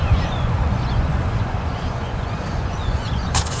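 Wind rumbling on the microphone, with the faint whine of a 30 mm electric ducted fan falling in pitch over the first second as it spins down for a glide landing. A brief scratchy rustle comes near the end.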